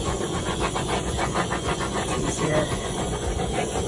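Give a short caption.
A handheld torch's flame hissing steadily with a fast, even flutter as it is passed over wet acrylic paint to heat it and bring up cells.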